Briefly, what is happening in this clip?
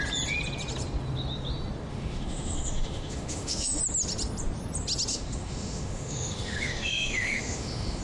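Several wild birds calling in woodland: short chirps and high, thin repeated notes coming and going over a steady faint outdoor background.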